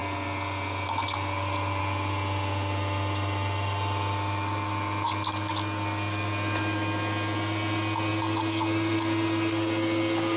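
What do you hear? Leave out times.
Van de Graaff generator running.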